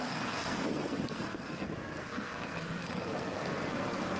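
Road traffic passing on wet pavement, a steady hiss of tyres and engine rumble, with wind buffeting the microphone.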